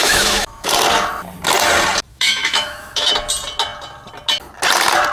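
Cordless impact wrench driving the bolts of an aerator's three-point hitch mast: several short bursts in the first half, then one longer run near the end.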